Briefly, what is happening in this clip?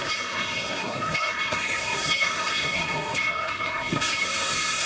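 Tweetsie Railroad No. 190, a narrow-gauge steam locomotive, moving slowly past with its train, its exhaust chuffing at a slow, even beat.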